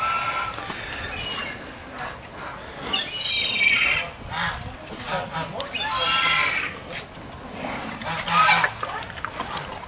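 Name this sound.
animal call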